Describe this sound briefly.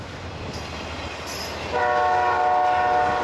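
Norfolk Southern GE C40-9W locomotive's multi-chime air horn blowing three long blasts for a grade crossing.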